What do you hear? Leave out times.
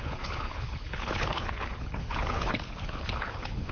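Mountain bike riding down a dirt singletrack: tyres running over dirt and rocks, with frequent knocks and rattles from the bike and a heavy low rumble of wind on the microphone.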